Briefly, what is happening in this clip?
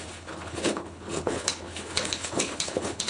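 Knife blade cutting through the glued seal of a cardboard box.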